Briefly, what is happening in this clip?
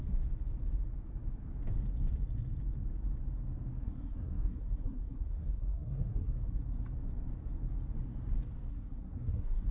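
Car driving.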